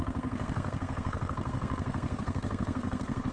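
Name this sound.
tractor engine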